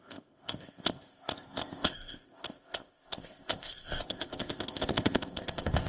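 A series of sharp mechanical clacks, slow and even at first and then a fast run, with two short bell-like dings, about one and a half and three and a half seconds in, and a louder rasping sweep near the end.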